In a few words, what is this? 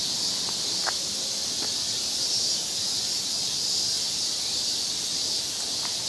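cicadas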